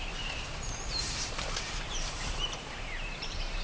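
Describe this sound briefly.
Dawn chorus of songbirds: many short chirps and whistles over a steady low hiss.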